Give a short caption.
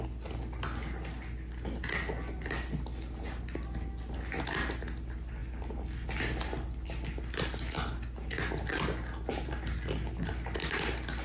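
Two cats eating from ceramic bowls: irregular crunching and clicking of chewing and of food against the bowls.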